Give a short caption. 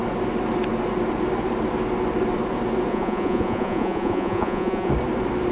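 Microwave oven running with a steady hum, a 60-watt light bulb glowing inside it.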